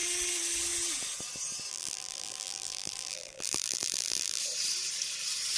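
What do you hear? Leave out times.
Electric motors and gearboxes of a Huina RC excavator whining as the boom, arm and bucket move, the whine starting and stopping and stepping up and down in pitch with each movement, with a high hiss switching on and off alongside.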